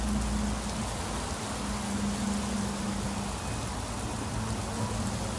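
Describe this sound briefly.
Very heavy rain falling steadily.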